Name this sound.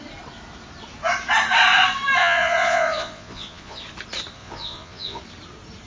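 rooster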